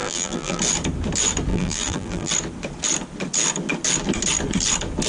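Hand socket ratchet clicking in quick back-and-forth strokes, about twice a second, as it backs off a nut. It stops shortly before the end.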